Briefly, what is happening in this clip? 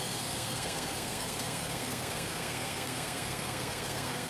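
A steady low machine hum under an even hiss.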